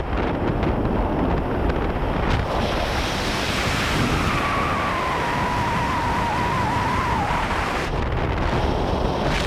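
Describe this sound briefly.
Wind rushing over the camera microphone during a descent under an open parachute canopy, a steady loud rush.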